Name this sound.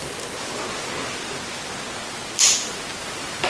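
handling noise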